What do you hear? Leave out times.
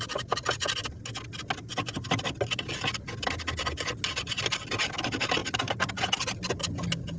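Rapid, irregular scraping and rubbing strokes against the underside of an eXmark walk-behind mower deck, clearing off caked wet grass that clogs the blades' suction.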